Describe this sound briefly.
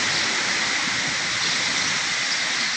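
Steady outdoor noise like wind and surf.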